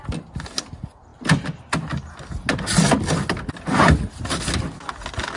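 A paper cutter cutting through a brown paper grocery bag, with one sharp click about a second in, the loudest sound. It is followed by the crinkling and rustling of the stiff paper bag as it is handled and pulled apart.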